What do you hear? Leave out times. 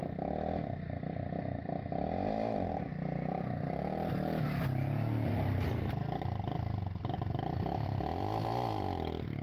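Small motorcycle engine revving, its pitch rising and falling repeatedly as the rider pulls wheelies.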